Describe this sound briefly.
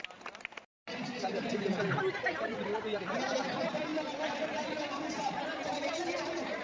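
A group of boys chattering and talking over one another, outdoors.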